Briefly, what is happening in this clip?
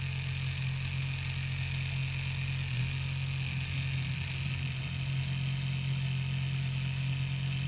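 Homemade RC model tractor's rotavator spinning at speed, its small electric motor and gear drive giving a steady hum with a high whine on top.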